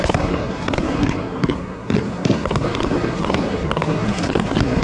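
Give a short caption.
Pyroworx Ku De Gras 262-shot 25 mm compound cake firing in a rapid barrage.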